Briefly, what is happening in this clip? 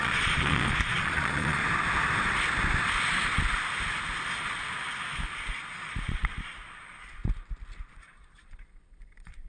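Wind rushing over the microphone of a speed-riding pilot's camera during a fast, low flight under a small wing.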